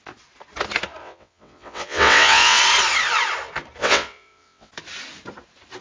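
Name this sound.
mitre saw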